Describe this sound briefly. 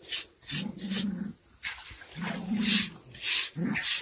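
Two dogs growling in short bursts as they play-fight.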